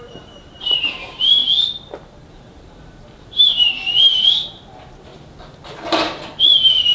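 A person whistling a wavering tune in three short phrases, with a few brief scuffing noises near the end.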